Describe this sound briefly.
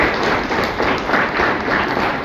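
Audience of schoolchildren and adults applauding.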